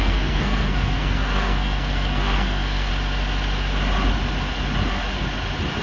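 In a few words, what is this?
truck engine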